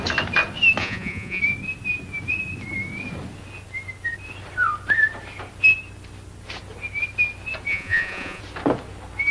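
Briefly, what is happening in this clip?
A person whistling a wandering tune in short phrases.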